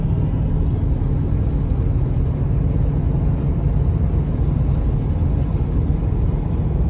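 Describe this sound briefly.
Interior sound of a 1978 Mercedes-Benz 450 SL cruising at road speed: a steady drone from its 4.5-litre V8, with continuous tyre and wind noise.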